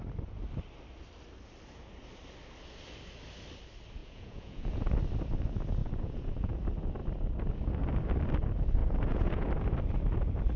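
Seawater rushing and splashing as a ship's bow cuts through it at speed, with heavy wind buffeting the microphone. Both get much louder about four and a half seconds in.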